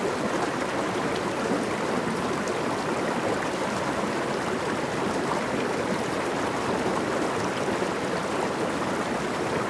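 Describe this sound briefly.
Steady rush of running water, like a forest stream.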